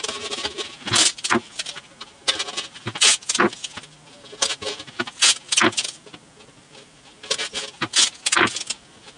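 Masking tape pulled off the roll and torn into short strips: sharp rips in pairs, a pair about every two seconds, with light handling noise in between.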